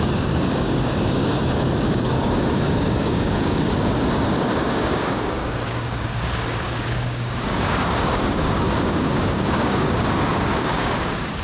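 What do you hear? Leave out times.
Ocean surf breaking and washing up the beach in shallow water, swelling loud and easing off again in several surges.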